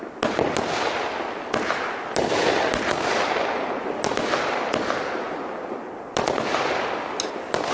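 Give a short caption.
Röder Feuerwerk 'Crossette Bunt' crossette firework battery firing.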